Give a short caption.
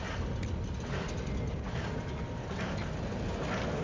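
Class 50 steam locomotive and its coaches rolling past at low speed, growing louder as it nears.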